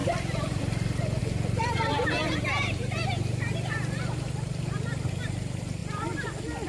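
Women players' voices calling out across a football pitch, with one sharp thump of a kicked ball a little under half a second in, over a steady low rumble.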